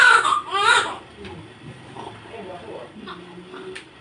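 Newborn baby crying: two short, high-pitched wails in the first second or so, then quieter.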